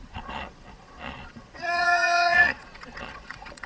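One loud, steady horn blast lasting about a second near the middle, over water splashing and lapping close to the microphone.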